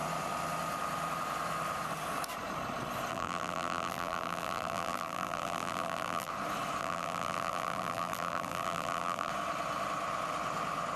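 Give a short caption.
1992 John Deere 770BH motor grader's diesel engine running steadily.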